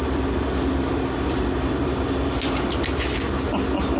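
Steady low room hum, with a few light clicks and taps in the second half as a sesame oil bottle is handled and set down on the kitchen counter.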